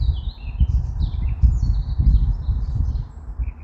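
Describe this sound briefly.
Small birds chirping and twittering in quick, high calls, several at once.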